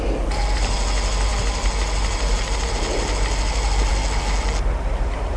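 Camera autofocus motor driving a Sigma 170-500 mm telephoto zoom, whirring as the focus racks from near branches to the far field. The whirr starts abruptly just under half a second in and stops abruptly about four seconds later, over a steady low rumble.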